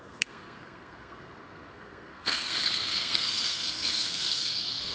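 Ignition head of a Lesli China Böller D firecracker, struck with its cap: a short click about half a second in, then about two and a half seconds in it catches and burns with a loud, steady hiss.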